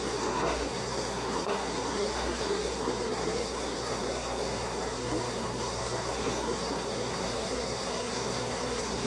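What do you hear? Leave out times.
Low, steady electrical hum of a quiet room, with a few faint ticks scattered through it.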